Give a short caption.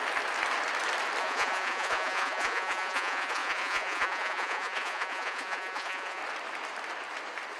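Audience applauding.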